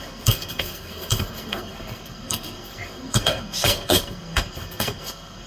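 Hand potato masher working boiled potatoes in a stainless steel saucepan: irregular knocks and clinks of the masher against the pan, the loudest two close together about three and a half seconds in.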